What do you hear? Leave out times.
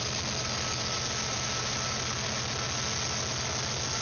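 Class 56 diesel locomotive 56101's Ruston-Paxman 16-cylinder engine running steadily under load test, a loud, heavy, evenly pulsing engine note with a high whine that slowly rises in pitch.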